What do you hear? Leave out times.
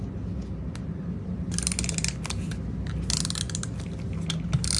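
Paper-craft sounds of journaling: paper and card being handled, scraped and pressed onto a page, with a tape runner rolled across the paper and tweezers tapping a sticker down.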